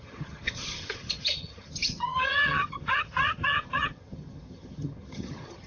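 Baby macaque crying: one long, wavering, high-pitched cry, then four short rising cries in quick succession, near the middle. A few sharp clicks come just before the cries.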